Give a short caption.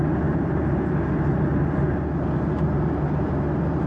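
Steady cabin noise of a Boeing 737-800 in flight: the rush of air over the fuselage mixed with the low hum of its CFM56 engines.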